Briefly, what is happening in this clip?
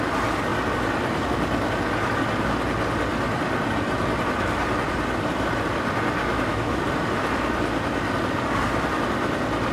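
Boat outboard motor idling steadily.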